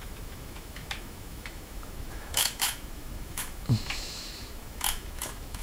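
Sparse, irregular clicks of a computer keyboard and mouse during code editing, about a dozen over six seconds, over a low steady room hum.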